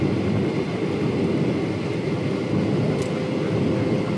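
Steady jet-engine and airflow noise inside an airliner cabin, with a faint steady hum under it.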